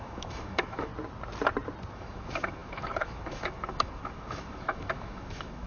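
Irregular light clicks and small knocks, about two a second, as a metal headlight bracket is handled and fitted against a motorcycle's front fork tube, over a steady low rumble.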